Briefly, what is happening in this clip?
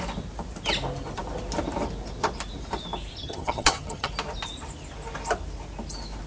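Irregular small clicks and knocks of a Holden Commodore VE door key lock cylinder, with its key in it, being fiddled by hand against the exterior door handle.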